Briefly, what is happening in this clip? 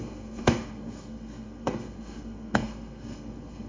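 Five sharp clicks, unevenly spaced, over a steady low hum.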